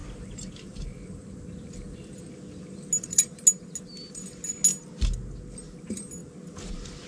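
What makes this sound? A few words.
fish splash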